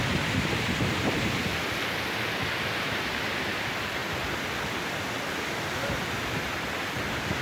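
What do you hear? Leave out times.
Mountain stream rushing over boulders in small waterfalls: a loud, steady rush of water.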